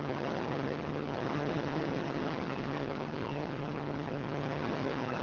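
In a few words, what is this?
ocean waves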